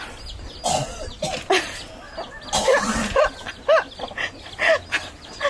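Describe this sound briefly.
Domestic yard animals making a string of short, arching calls at irregular intervals.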